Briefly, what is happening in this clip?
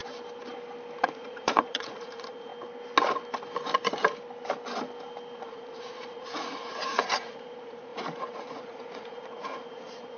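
Small 3D-printed plastic parts being handled and moved about on a hard surface.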